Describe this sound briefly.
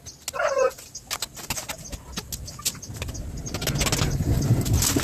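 Rustling through undergrowth, with scattered snaps and knocks of dry stems and brush.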